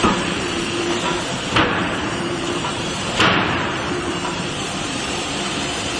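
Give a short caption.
3-ton CNC-converted hydraulic die forging hammer striking hot steel.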